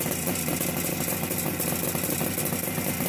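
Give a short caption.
1974 Kawasaki H1 500's air-cooled two-stroke triple running steadily while the bike stands still, a rapid, even crackle from its three cylinders.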